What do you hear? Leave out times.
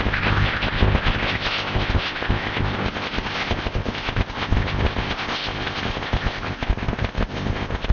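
Wind buffeting the microphone aboard a moving fishing boat: a loud, steady rushing, with the boat's engine humming low beneath it.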